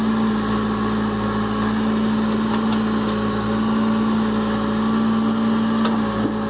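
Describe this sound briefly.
New Holland backhoe loader's diesel engine running steadily as the backhoe arm digs.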